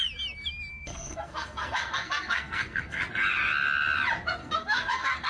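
High-pitched squealing and screaming voices. A quick string of short, choppy sounds follows, with a held high scream about three and a half seconds in.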